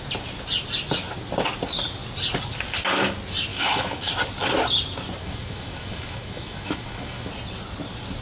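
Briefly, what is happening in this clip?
Scattered clicks, knocks and light rattles from hand work under the rear of a van.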